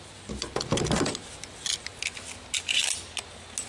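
Metal clicks and rattles of a pistol magazine being handled: a last .45 ACP round loaded and the magazine seated in an M1911A1 pistol, with the loudest cluster of clicks about two and a half seconds in.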